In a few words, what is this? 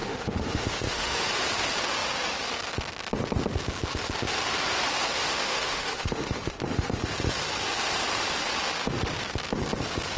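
fireworks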